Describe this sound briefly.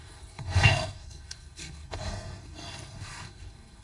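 Plastic blower fan assembly being handled on a tabletop: short spells of rubbing and scraping of the plastic housing.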